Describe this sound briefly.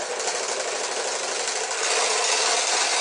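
Oscillating electric toothbrush motor switched on, buzzing and rattling steadily as it drives a cam that wiggles the flipper paddle of a toy boat in bath water.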